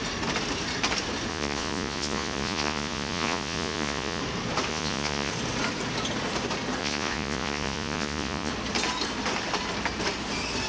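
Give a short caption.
A diesel locomotive passes and pulls away.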